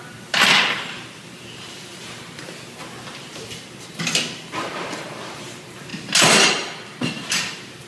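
Knocks and scrapes from handling a metal Cisco 7000 series switch chassis: a sharp knock near the start, a few lighter clunks, and the loudest knock about six seconds in.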